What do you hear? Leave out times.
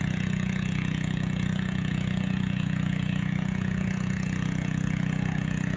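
Steady engine hum of idling heavy construction machinery, such as the excavator working on site.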